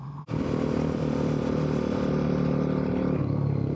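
Motorcycle engine running steadily while riding, with wind noise over it. The sound jumps louder about half a second in, and the engine note drops slightly near the end.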